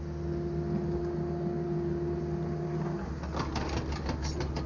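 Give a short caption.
CAT mini excavator's diesel engine running with a steady hydraulic whine as the bucket digs.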